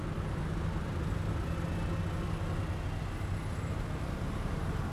Soundscapes > Urban
AMB CITY INDIA BENGALORE Ride in TukTuk 3 (48 24)12.2024
CAR, CITY, HORN, INDIA, STREET, TRAFFIC, TUKTUK, URBAN